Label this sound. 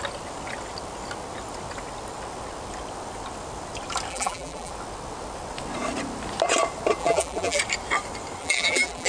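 cookware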